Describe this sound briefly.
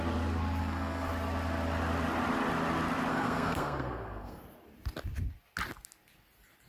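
Lasko 18-inch stand fan running with a smaller 12-inch desk-fan blade fitted: a steady motor hum made of several tones.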